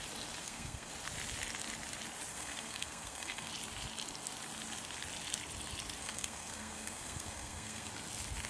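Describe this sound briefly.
T-bone steaks sizzling over a charcoal grill, one frying in melted butter in a cast-iron skillet and one searing on the grate above the hot coals.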